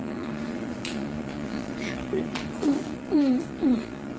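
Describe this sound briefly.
Microwave oven running with a steady low hum while it heats popcorn.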